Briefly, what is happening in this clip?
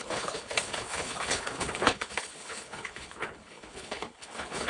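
Paper and fabric rustling and crinkling as a sublimation print and stole are laid out on a heat press platen.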